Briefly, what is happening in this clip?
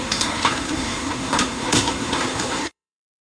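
A few faint, scattered small clicks and ticks from a screwdriver and wire being worked into the screw terminals of a circuit board.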